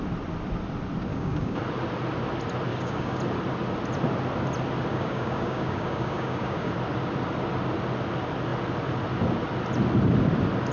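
Steady wind noise outdoors with a faint low hum underneath, a few faint high chirps in the first half, and a louder gust near the end.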